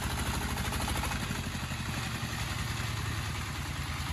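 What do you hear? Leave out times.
Horizontal single-cylinder diesel engine of a công nông farm truck chugging steadily as the two-wheel tractor drives over muddy ground, with some clatter.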